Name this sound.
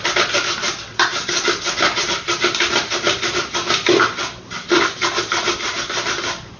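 grater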